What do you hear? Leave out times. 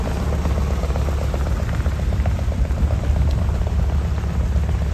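Sailing yacht's inboard diesel engine running as the boat motors along, a steady low rumble.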